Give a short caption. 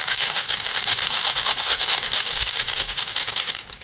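A spatula stirring and scraping in a metal wok of simmering broth.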